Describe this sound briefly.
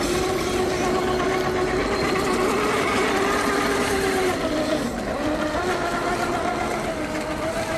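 Electric motor and gearbox of an RC rock crawler whining as it drives, the pitch rising and falling with the throttle.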